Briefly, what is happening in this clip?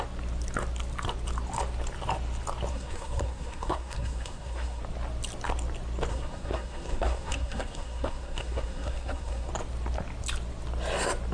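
Close-miked chewing and crunching of miyeokgwi (sea mustard sporophyll), a firm, chewy seaweed: a run of irregular crisp clicks and crunches over a steady low hum.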